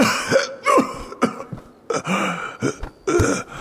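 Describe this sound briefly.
A man gasping and groaning in short, strained breaths one after another, the laboured breathing of someone collapsed and too weak to rise.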